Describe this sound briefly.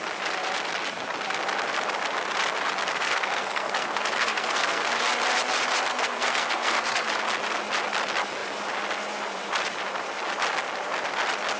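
A vehicle engine running at a steady cruising speed.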